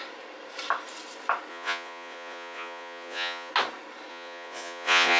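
A large kitchen knife and a metal roasting tin knocking: a few light taps and short scrapes of the blade against the tin as chopped cabbage is pushed in, then a louder clatter of metal near the end.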